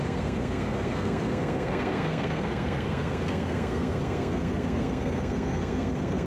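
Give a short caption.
JGSDF Type 10 main battle tank driving slowly past on a concrete road: its V8 diesel engine running loud and steady, with a high whine that glides up and down in pitch.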